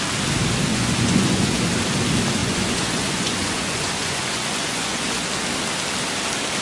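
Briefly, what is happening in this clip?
Steady rain falling, a continuous hiss.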